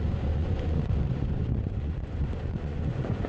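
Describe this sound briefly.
Loud, gusty wind buffeting the microphone of a phone carried on an electric skateboard riding at about 15 to 16 miles per hour, a fluttering low rumble.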